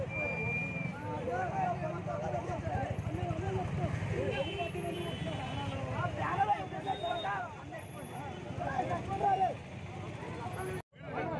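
Several men shouting and arguing at once over the low, steady running of a truck engine and street traffic. The sound drops out for a moment near the end.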